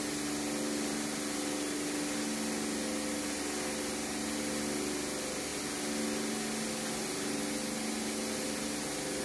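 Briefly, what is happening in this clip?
Water jets spraying in an automatic tunnel car wash, a steady hiss over the hum of the wash machinery's pumps and motors.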